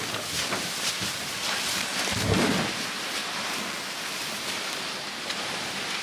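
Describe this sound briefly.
Aluminium jon boat being dragged through tall dry reeds and grass: a steady rustling hiss of stems brushing along the hull.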